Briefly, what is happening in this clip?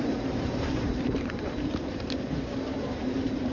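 Shopping cart being pushed across a glossy tiled floor, its wheels rolling and rattling steadily.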